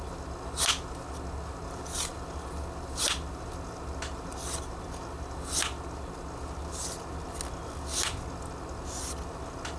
Sound effects > Objects / House appliances
TOYMisc-Blue Snowball Microphone, CU Pop Gun, Pumps, No Pop Nicholas Judy TDC
A pop gun pumps without a pop.
foley, Blue-brand, pump